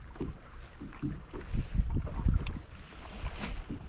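Wind gusting on the microphone and water lapping against a fishing boat, heard as uneven low rumbles, with a few light clicks.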